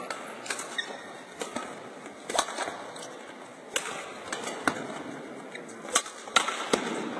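Badminton rackets hitting shuttlecocks in a training drill: about a dozen sharp cracks at an uneven pace, some coming in quick pairs.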